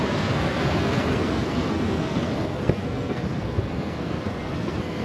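Steady rush of a mountain river flowing over rocks.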